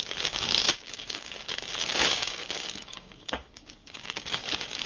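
Plastic kit bag crinkling and rustling in irregular bursts as it is handled and opened to free a plastic model kit sprue, loudest about two seconds in.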